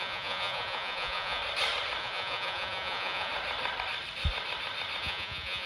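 Steady static hiss, with a faint low thump about four seconds in.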